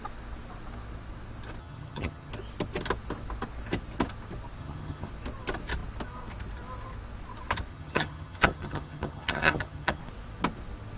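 Irregular small clicks and knocks of a bolt being hand-tightened into a threaded insert in a plastic kayak's outfitting, over a low steady hum.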